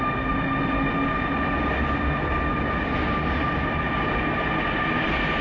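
Train rolling through an underground station: a steady low rumble with several steady high whining tones.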